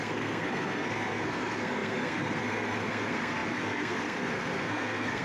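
Steady industrial din of rolling mill machinery running: a dense, even noise with a low steady hum beneath it, getting slightly louder just after the start.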